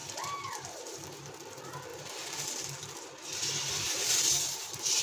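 A ladle spreading dosa batter in circles over a hot nonstick tawa: soft scraping swishes, louder in two stretches about three and a half to four and a half seconds in.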